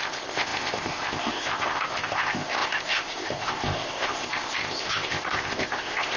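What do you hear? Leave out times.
Basset hound puppies' paws and claws pattering and clicking irregularly on wooden decking as they play and trot about.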